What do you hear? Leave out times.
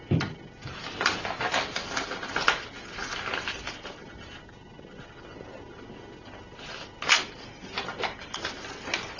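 A sheet of origami paper rustling and crackling as it is folded by hand and its folds pressed flat, edges brought in to the centre crease. The sound comes in scattered bursts.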